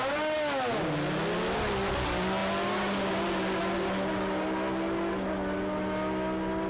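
Snowmobile engine revving in swoops, then launching and running flat out at a nearly steady pitch as it accelerates away, with a motorcycle racing in the other lane.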